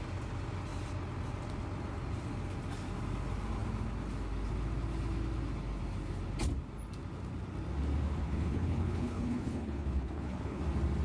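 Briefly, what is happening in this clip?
Sumber Selamat intercity bus's diesel engine running, its pitch rising and falling as it revs.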